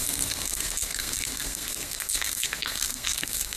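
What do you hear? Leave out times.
Close-miked ASMR mouth sounds.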